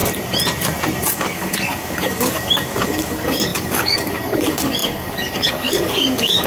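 Noodles being eaten: slurping and chewing, with frequent light clicks of a steel fork against a steel plate. Small birds chirp repeatedly in the background.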